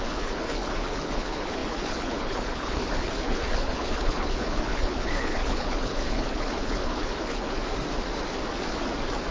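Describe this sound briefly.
Steady rushing of a river.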